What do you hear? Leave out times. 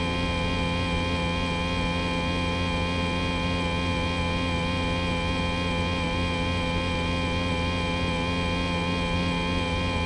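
Brushless 3000kV outrunner motor and propeller of an ultra-micro RC airplane running at a steady throttle, heard from a camera riding on the plane: a constant, unchanging whine of several steady tones over an even rush of noise.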